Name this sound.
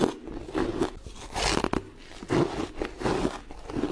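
ice chewing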